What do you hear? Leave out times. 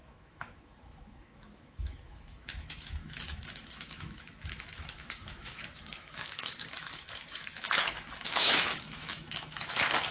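A foil trading-card pack wrapper crinkling as it is handled and torn open.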